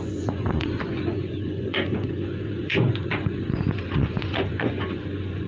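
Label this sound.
pots and pans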